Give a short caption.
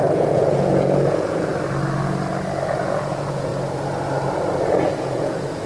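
Boeing AH-64D Apache attack helicopter in display flight: a steady drone of its rotor and twin turboshaft engines.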